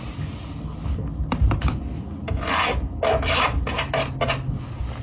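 Rubbing and scratching close to the microphone in short, irregular strokes over a low handling rumble, with a loud bump about one and a half seconds in.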